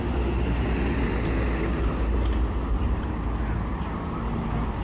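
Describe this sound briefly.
City street traffic: a motor vehicle passing.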